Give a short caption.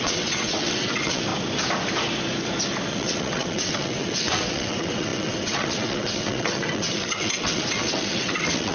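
Paper overwrapping machine running: a steady mechanical hum with continual clattering and clicking from its moving parts as reams of A4 paper are fed through and wrapped.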